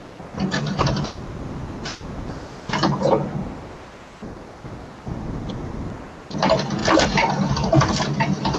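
Soft clicking and tapping in three short bursts, the longest near the end.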